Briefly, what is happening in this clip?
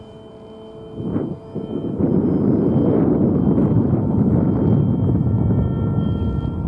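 Electric motor and propeller of a foam RC trainer plane throttling up for takeoff.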